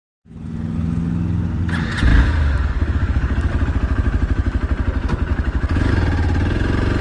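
Motorcycle engine running after a moment of dead silence, with a thud about two seconds in, then a steady pulsing beat that grows a little louder near the end.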